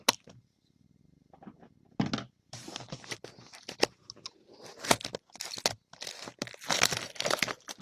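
Plastic shrink wrap on a sealed box of trading cards being torn open and peeled off, crinkling and crackling. A few sharp clicks come right at the start, and after a short pause the crinkling starts about two seconds in and gets busier toward the end.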